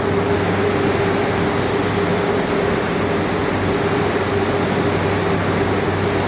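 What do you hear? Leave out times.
Steady hum and whir of the anodizing shop's running fans and cooling machinery, with a low hum under a steady mid-pitched tone. Three faint short ticks are spread through it.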